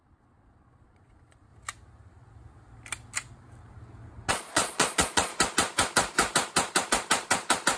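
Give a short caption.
FN Five-seveN pistol (5.7×28mm) firing from a 30-round ProMag extended magazine.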